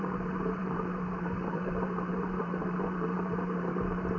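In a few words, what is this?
hum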